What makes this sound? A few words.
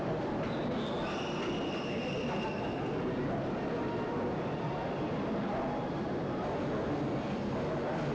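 monorail train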